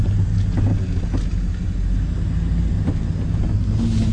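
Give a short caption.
Three-quarter-ton Chevrolet pickup heard from inside the cab while driving a rough dirt trail: a steady low engine and road drone, with several short knocks and rattles as the truck rolls over bumps.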